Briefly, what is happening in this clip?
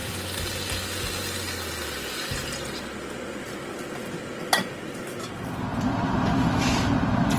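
Onions and whole crabs sizzling in a stainless steel wok.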